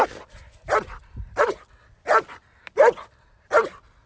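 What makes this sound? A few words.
dog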